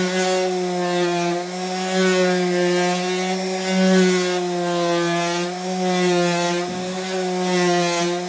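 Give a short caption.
Electric multifunction detail sander running steadily while being pushed over a wooden surface: a constant motor hum whose pitch wavers slightly as the tool is moved and pressed, with the sanding pad rasping on the wood.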